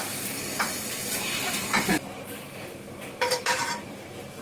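Eggs sizzling in a hot frying pan, with a few light taps of a utensil against the pan; the sizzle stops about two seconds in. A short cluster of metal scrapes and clinks follows about three and a half seconds in as the cooked eggs are scraped from the pan into a plastic container.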